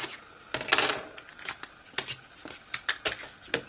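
Plastic scraper tool rubbed back and forth over transfer tape laid on vinyl, burnishing the tape onto the stencil: irregular short scratchy strokes and clicks, with a longer rasping stroke about a second in.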